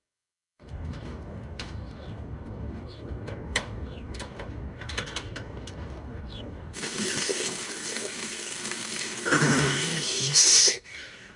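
Running water starts about a second in, with a low rumble and scattered small clicks. About seven seconds in it turns into louder, brighter splashing, with a short vocal sound near the end.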